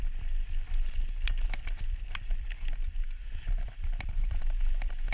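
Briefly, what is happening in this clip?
Mountain bike descending a dirt trail at speed: wind buffeting the microphone with a steady low rumble, tyres rolling over dirt, and many scattered clicks and clatters as the bike rattles over bumps.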